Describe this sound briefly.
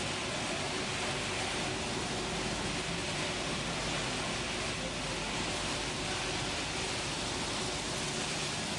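Dog food production line machinery running: motors and rotating drums make a steady, continuous mechanical noise with a low hum under it.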